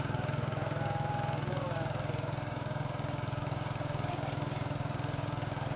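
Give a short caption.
A small wooden river boat's engine running steadily at constant speed, a fast, even chugging with no change in pace.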